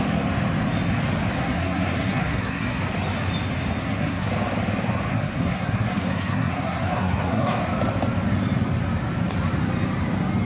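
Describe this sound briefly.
A steady outdoor background din like distant road traffic.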